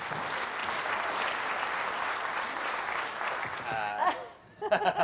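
Theatre audience applauding, stopping about three and a half seconds in; a voice and then speech start near the end.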